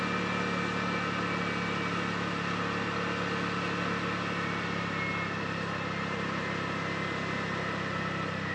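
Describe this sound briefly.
Side-by-side UTV engine running at a steady cruise over a dirt trail.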